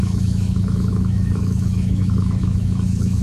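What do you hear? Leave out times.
Tabby cat purring steadily, a low continuous rumble, while it is stroked on a lap.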